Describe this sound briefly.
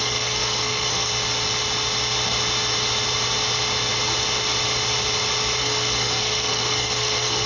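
High-speed electric grinding spindle of a miniature cam grinder running steadily with a constant whine while its wheel is being dressed with a diamond dresser. A brighter hiss.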